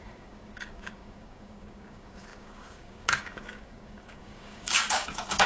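Small clicks and taps of little silver pieces and tools being handled at the bench, then sellotape pulled off its roll in a short noisy burst near the end.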